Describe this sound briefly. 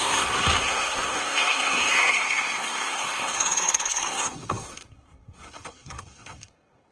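Cordless drill spinning a 2 3/8-inch hole saw through a cedar plank: the motor whining and the saw teeth grinding into the wood.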